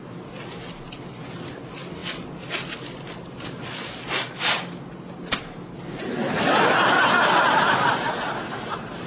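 Short breaths blown into a paper bag, then a single sharp crack a little before halfway, the bag bursting. This is followed by studio audience laughter, the loudest sound, which swells and fades near the end.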